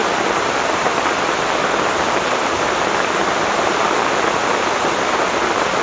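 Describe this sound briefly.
Steady rushing noise of running water, even and unchanging throughout.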